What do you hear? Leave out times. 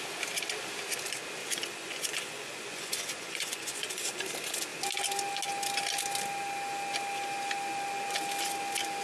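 Scattered light clicks, taps and metallic clinks of marking out timber by hand: a steel tape measure, a metal combination square and a pencil picked up and set down on a table saw top, with pine boards knocked and shifted.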